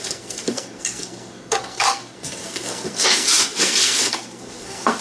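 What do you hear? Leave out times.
Cardboard scraping and plastic wrapping crinkling in irregular bursts as cardboard inserts and plastic-wrapped parts are pulled out of a shipping box.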